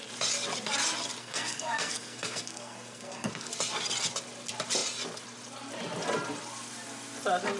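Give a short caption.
A steady frying sizzle from the stovetop.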